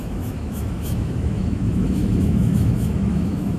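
Graphite pencil scratching on paper in short sketching strokes, over a steady low background hum.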